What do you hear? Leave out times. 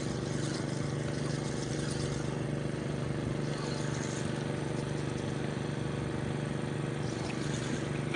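Steady engine drone, even in pitch.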